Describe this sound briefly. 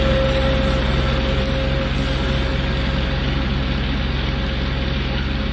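Kioti CK4010hst compact diesel tractor running under load with a Titan 1912 flexwing rotary cutter mowing tall grass: a steady low engine drone with a steady high whine, fading slowly as the rig moves away.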